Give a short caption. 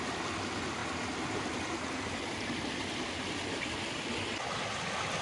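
Water rushing steadily through a drainage-ditch culvert pipe, fed through a broken-out beaver dam, with the pipe at full flow.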